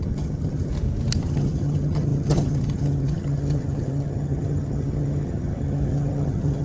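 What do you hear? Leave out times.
Steady low rumble of a car's engine and tyres on the road, heard from inside the cabin while driving.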